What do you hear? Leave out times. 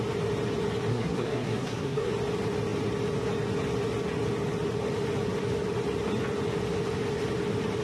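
Barge cobblestone-unloading machinery running steadily: a constant hum over a dense, even rushing rumble as cobblestones feed from the pile onto the conveyor in the trough.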